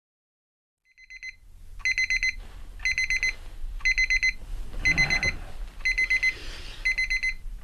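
Alarm clock beeping: bursts of rapid high-pitched beeps, about one burst a second. It starts about a second in, after near silence.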